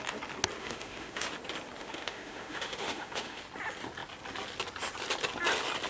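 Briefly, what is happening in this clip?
A litter of 11-day-old miniature Australian Shepherd puppies nursing: a dense run of wet suckling and smacking clicks and rustling on the whelping pad, with occasional puppy squeaks and the mother licking a pup.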